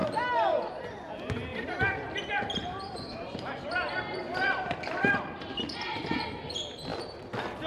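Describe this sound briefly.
Basketball being dribbled and bounced on a hardwood gym floor during play, with the scattered shouts and calls of players, coaches and spectators throughout.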